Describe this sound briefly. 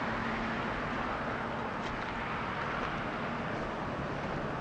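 Two motor vehicles pass one after the other, each a swell of engine hum and tyre noise.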